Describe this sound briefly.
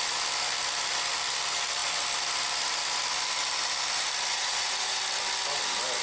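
Film projector running with a steady mechanical whir and rattle.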